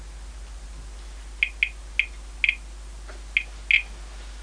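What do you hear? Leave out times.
Thermo Scientific RadEye G-10 gamma survey meter chirping its audible count signal.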